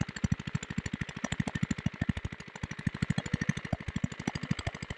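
Small Chinese single-cylinder diesel engine running a water pump at full power, a steady rapid chugging of about ten beats a second.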